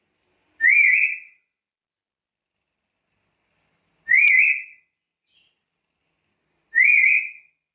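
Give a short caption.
Black-capped lory calling.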